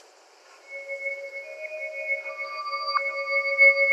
Hlevnik, Dobrovo v Brdih, Slovenia - BIOACOUSTICS SOUNDS OF OLIVES & OLIVE TREE
Bio Acoustics Sound Recordings Of Olive Tree in Hlevnik, Goriska Brda in the hot summer afternoon in July 2020. I recorded the session of Olive Tree Bio Data Recording Signals.
Ableton Live Software
BioData Recording Device
Slovenija, July 2020